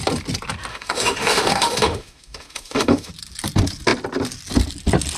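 Irregular clicks, knocks and rattles of rod-and-reel tackle while a hooked fish is being fought, busiest about one to two seconds in.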